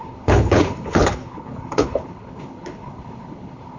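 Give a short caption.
Knocks and clatter of a plastic parts-organizer case being handled and set down on a wooden workbench.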